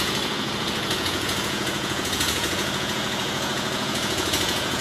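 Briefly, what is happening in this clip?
A small engine idling steadily, its pitch shifting slightly now and then.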